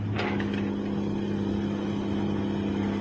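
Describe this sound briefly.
Komatsu PC200 hydraulic excavator's diesel engine running steadily under load while it digs gravel, with scattered knocks and clatter of stones.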